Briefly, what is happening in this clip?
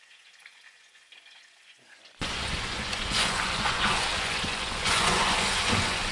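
Chicken pieces frying and sizzling in a pan as they are stirred.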